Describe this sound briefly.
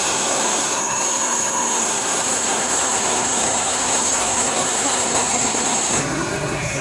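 Comanche helicopter's turbine engines and rotors running: a loud rushing noise with a thin high whine that slowly rises in pitch.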